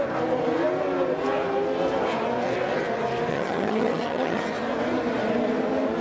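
Several 2-litre autocross buggies racing, their engines revving up and down at different pitches over one another.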